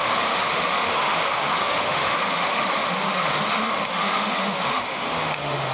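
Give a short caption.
Outlaw-class pulling tractor engine at full throttle through a full pull, heard from on board.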